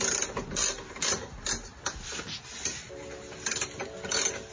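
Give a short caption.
Hand ratchet wrench clicking in short runs of strokes as a tie bar mounting bolt is run down into the subframe bracket.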